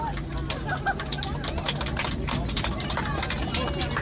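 Passengers clapping in an airliner cabin, a dense patter of claps from about a second in, over the steady low hum of the aircraft taxiing, with people talking.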